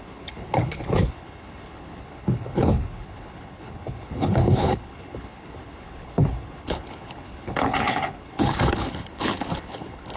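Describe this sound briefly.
Camp cooking gear being handled: irregular metal clinks, clanks and short scrapes as a single-burner stove top is fitted to a small propane cylinder and a can and pot are handled.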